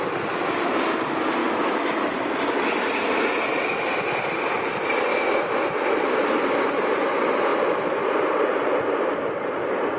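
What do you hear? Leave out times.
Boeing 787 Dreamliner's jet engines during landing.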